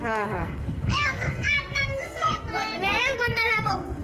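Young children's voices chattering in a group, high-pitched and in short bursts.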